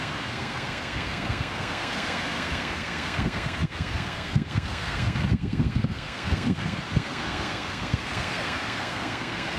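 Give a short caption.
Wind buffeting the microphone in irregular gusts over a steady wash of small waves breaking on the shore of a breezy bay.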